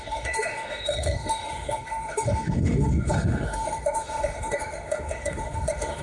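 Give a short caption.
Bells on a flock of sheep ringing and clanking without a break as the flock walks.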